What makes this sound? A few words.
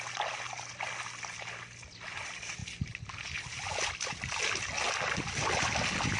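splashing feet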